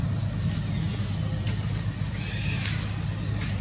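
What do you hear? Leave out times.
Forest ambience: a steady high-pitched insect drone.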